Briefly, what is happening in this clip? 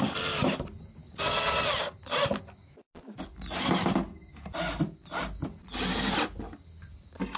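DeWalt cordless drill driving screws to fix a steel DIN rail to a plywood board, running in a series of short bursts. On the longer burst the motor's whine rises in pitch as it spins up. Clicks and knocks of handling come between the bursts.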